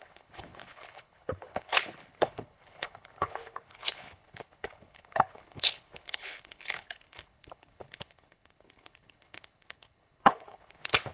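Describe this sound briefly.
Dry firewood being chopped and snapped with a hatchet.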